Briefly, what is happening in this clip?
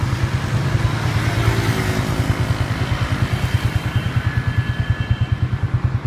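Road traffic.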